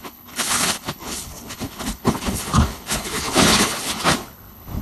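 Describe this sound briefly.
Cardboard box being handled and opened: irregular rustling and scraping of the cardboard, with a few sharp knocks and clicks.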